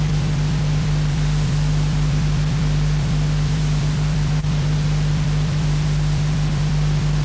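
Steady hiss with a strong low hum and nothing else, with a brief dropout about four seconds in: the empty sound track of a transferred silent black-and-white film.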